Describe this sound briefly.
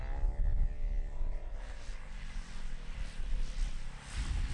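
Propeller engine of a large-scale radio-controlled warbird running at low throttle on its landing approach.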